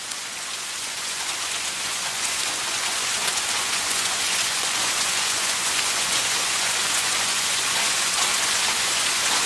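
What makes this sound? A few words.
rain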